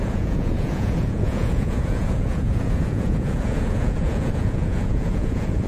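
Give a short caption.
Wind buffeting the microphone over steady ocean surf breaking on the beach, a constant loud rushing with heavy low rumble.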